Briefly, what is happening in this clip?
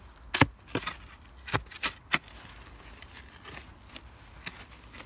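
Steel spade chopping into soil and stony rubble.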